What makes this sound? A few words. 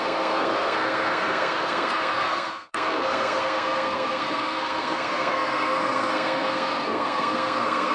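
electric bike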